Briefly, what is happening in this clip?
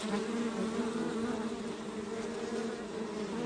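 Many bees buzzing together: a steady, dense drone made of many wavering pitches that swells and eases slightly in loudness.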